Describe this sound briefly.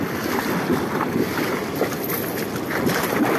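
River water rushing steadily over a stony bed, with splashing from someone wading through the shallows.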